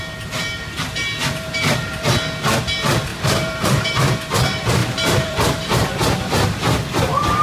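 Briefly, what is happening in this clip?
N&W 611 steam locomotive's chime whistle sounding a long-long-short-long grade-crossing signal.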